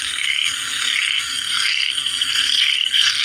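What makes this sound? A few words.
frog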